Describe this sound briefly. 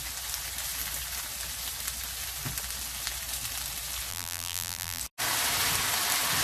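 Cubes of firm tofu pan-frying in oil, a steady sizzle.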